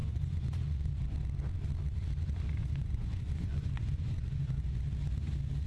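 Steady low rumble of a regional passenger train running at speed, heard from inside the carriage, with a few faint clicks from the wheels on the rails.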